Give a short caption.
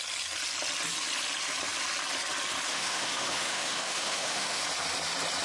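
Tapioca chips deep-frying in hot coconut oil, with salt water splashed in.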